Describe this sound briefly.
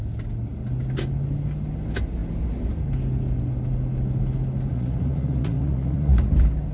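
Car engine and road noise heard from inside the cabin while driving, the engine note stepping up in pitch as the car gathers speed.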